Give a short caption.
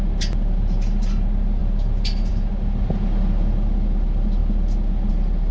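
Earthmoving machine's engine running steadily, with light clicks and clinks now and then.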